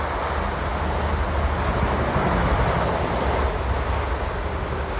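South Western Railway Class 444 Desiro electric multiple unit running through the station at speed, a steady rush of wheels on rail and air with a low rumble. It swells to a peak about halfway through, then fades as the train pulls away.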